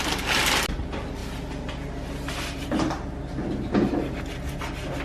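Plastic wrapping crinkling as a chouriço is unwrapped, loudest about half a second in, then a knife slicing the sausage on a wooden cutting board, with faint knocks of the blade on the board over a steady low hum.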